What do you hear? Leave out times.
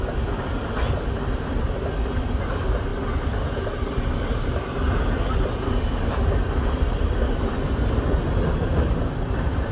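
Freight train of three-bay covered hopper cars rolling past: a steady, loud rumble of steel wheels on rail, with a few sharp clacks over the rail joints.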